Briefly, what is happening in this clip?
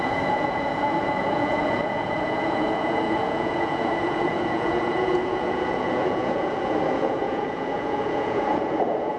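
Bombardier Electrostar electric multiple units running through an underground station platform, with a rumble and an electric motor whine whose pitch slowly falls, rises and falls again as the trains change speed. A steady high whine sounds over them.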